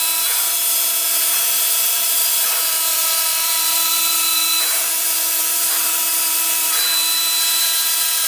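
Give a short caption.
CNC benchtop mini-mill running an automated cut in aluminum with a quarter-inch high-speed steel end mill.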